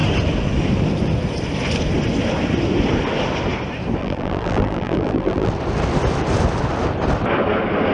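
Jet engines of Eurofighter Typhoon fighters running at full takeoff power as they lift off the runway: a loud, continuous rush of noise with a heavy low rumble.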